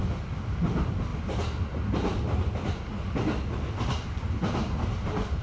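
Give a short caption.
JR 209 series electric train running at speed, heard from inside the carriage: a steady low rumble with frequent clicks of the wheels passing over rail joints.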